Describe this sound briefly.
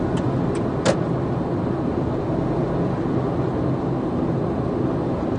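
Car driving in city traffic, heard from inside the cabin: a steady rumble of engine and road noise.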